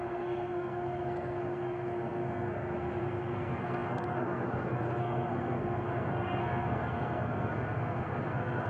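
Diesel-electric freight locomotives working a train: a steady engine drone with a held hum, slowly growing louder as the train approaches.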